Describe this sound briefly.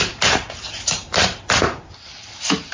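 A deck of oracle cards shuffled by hand: a dozen or so soft, irregular card slaps and riffles.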